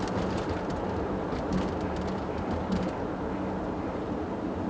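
Steady engine and road noise of a car heard from inside the cabin while it drives slowly, with a low hum and a few faint ticks.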